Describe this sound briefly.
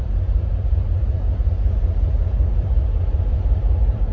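Railroad passenger cars rolling on the track.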